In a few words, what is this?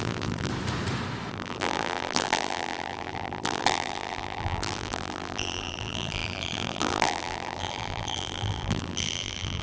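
squash game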